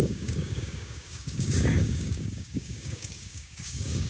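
Low, uneven rumbling and scuffing of close handling noise, with a few faint soft taps, as a coin is turned and rubbed in the hand.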